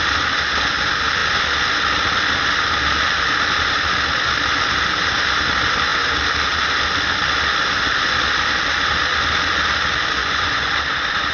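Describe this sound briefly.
SYM Joymax GTS 250 Evo maxi-scooter cruising at steady speed.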